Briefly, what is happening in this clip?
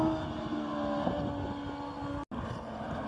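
High-revving race car engine, a Suzuki GSX-R1000 inline-four motorcycle engine, accelerating hard away uphill.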